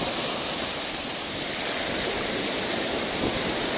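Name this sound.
ocean waves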